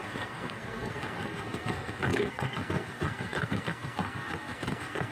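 Whole eggplant being rubbed up and down a metal box grater: rasping scrapes that pick up about two seconds in and go on as a quick run of strokes, several a second.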